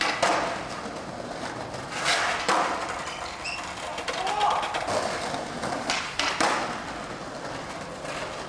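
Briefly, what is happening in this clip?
Skateboard wheels rolling on paving, broken by many sharp clacks of the board being popped, landing and slapping down.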